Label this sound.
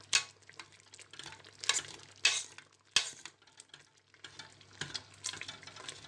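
stirring pot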